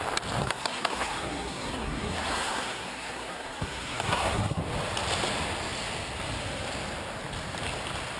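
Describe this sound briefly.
Ice hockey skate blades carving and scraping the ice, with wind rushing over a player-worn microphone as he skates.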